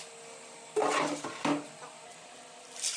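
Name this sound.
power tool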